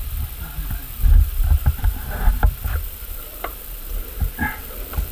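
Wheels of a lie-down downhill board rolling fast on asphalt: a low, uneven rumble with wind buffeting the microphone, and a few short knocks.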